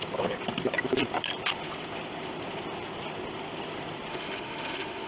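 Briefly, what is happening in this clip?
Scattered knocks and clicks of tools, wooden blocks and clamp parts being handled against a steel clamping beam and a piano soundboard during gluing, over a steady low hum.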